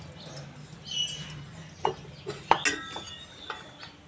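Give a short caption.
Stainless steel bowls being handled and brushed inside with oil using a silicone brush: light scrapes and scattered small metallic clinks, some with a brief ring, over a faint steady low hum.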